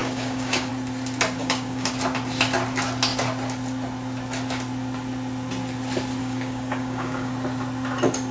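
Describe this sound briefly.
Scattered small clicks, taps and scratching of fingers handling the plastic switches and parts of an opened cassette deck mechanism, over a steady low electrical hum.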